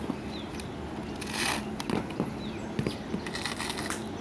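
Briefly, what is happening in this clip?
Coconut husk being pried and torn away on a hand-operated coconut dehusking tool: a series of short, irregular tearing and ripping noises.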